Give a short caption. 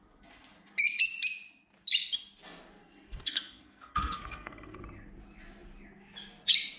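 Lovebirds calling: many short, sharp, high-pitched chirps and shrill screeches in quick bursts, with a few dull low thuds between them.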